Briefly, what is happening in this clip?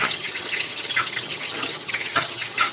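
Whole tilapia frying in hot oil in a wok: a steady sizzle with crackling spatter and occasional clicks and scrapes of a metal spatula against the pan.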